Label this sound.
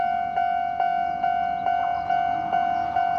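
crossing bell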